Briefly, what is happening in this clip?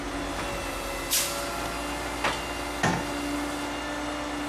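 Heavy diesel engine of a log truck running steadily to power its knuckleboom loader.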